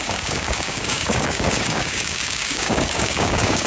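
Heavy rain and hail pelting the ground, with wind gusting in loud swells and rumbles across the microphone.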